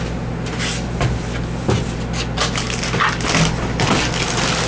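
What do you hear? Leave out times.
Clear plastic bag around a football jersey crinkling and rustling as it is handled and flipped over.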